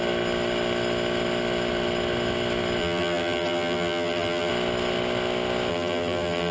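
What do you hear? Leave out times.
Small motorcycle engine running steadily at cruising speed, recorded close up from a mount on the moving bike, its pitch creeping slowly higher as it gathers speed.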